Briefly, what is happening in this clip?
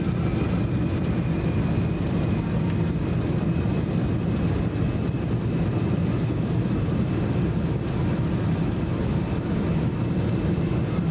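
Airliner engines and cabin noise heard from inside the cabin: a steady low rumble with a thin, steady high whine above it, the plane on the ground.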